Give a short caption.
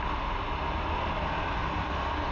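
Motorcycle riding in city traffic, heard from the bike.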